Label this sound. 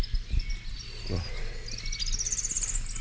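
bird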